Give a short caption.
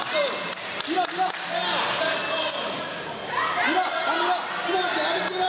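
Overlapping voices of spectators and coaches calling out and chattering, with occasional sharp thuds.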